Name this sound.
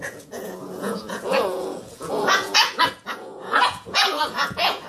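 puppy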